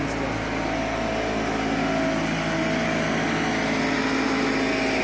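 A pancake air compressor running steadily while compressed air hisses from a blow gun, blowing cutting debris out of the channels of twinwall polycarbonate glazing sheets.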